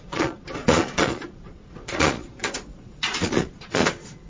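Side cover of a Dell Precision 7920 tower workstation being slid back onto the chassis and pressed into place by hand: a string of about ten short knocks, clicks and sliding noises.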